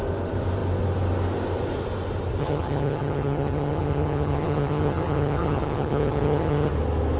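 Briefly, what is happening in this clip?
Fendt tractor's diesel engine running hard and steady under load, a deep continuous drone, as it hauls a red tractor and a loaded lorry through a soft beet field.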